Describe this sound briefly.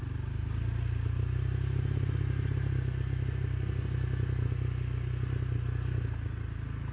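Motorcycle engine running steadily under way on a rough dirt road.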